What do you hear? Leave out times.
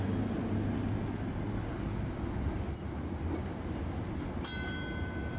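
A PCC streetcar rolling past on its rails, a steady rumble and rush of wheel and running noise.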